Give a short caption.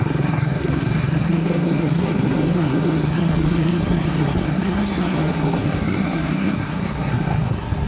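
Motorcycle engine running as it is ridden through street traffic, heard from the seat.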